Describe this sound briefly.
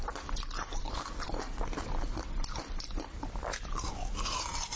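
Biting and chewing of frozen basil-seed ice: a dense run of crunches and cracks as the ice is bitten and chewed.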